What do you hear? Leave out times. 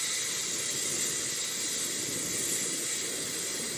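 Steady hiss of aerosol fuel being sprayed into a homemade jet engine built from a vacuum cleaner impeller and tin cans, its shaft jammed.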